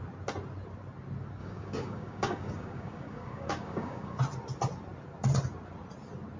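Sparse, irregular clicks of someone working a computer keyboard and mouse, with a couple of heavier taps past the middle.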